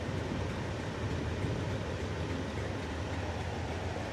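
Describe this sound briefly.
Steady diesel engine rumble of trains at a station platform, even and unchanging.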